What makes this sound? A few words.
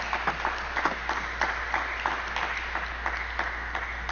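crowd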